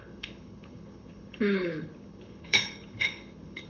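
Metal forks clinking and scraping against glass baking dishes: a few light taps early on, then a sharp ringing clink about three seconds in with a softer one just after.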